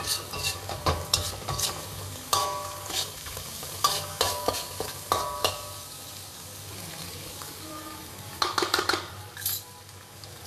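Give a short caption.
A metal spatula scrapes and clanks against a steel wok in repeated bursts of short metallic rings while scrambled egg and pounded aromatics sizzle.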